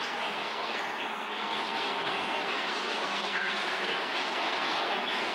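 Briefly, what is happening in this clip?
Steady outdoor background noise with scattered short bird chirps.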